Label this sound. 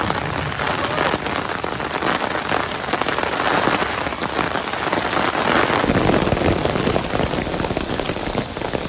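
rain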